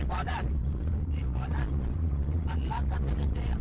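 Loud, steady low rumble of a moving car's engine and road noise inside its packed cabin, with men's voices talking over it.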